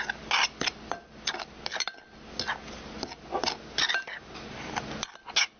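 A utensil stirring dry flour mix in a bowl, clinking and scraping against the bowl's sides in quick, irregular strokes.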